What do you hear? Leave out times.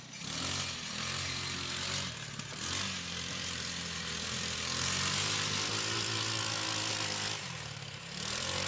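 TaoTao 150cc four-stroke ATV engine running under a rider, revving up and easing off with the throttle.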